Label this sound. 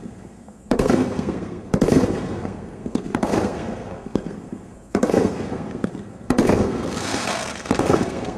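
firework cake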